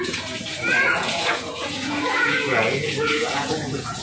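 Water splashing and running, with people talking over it.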